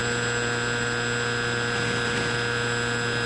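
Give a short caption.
Steady electrical hum with several fixed, high-pitched whine tones above it, unchanging throughout.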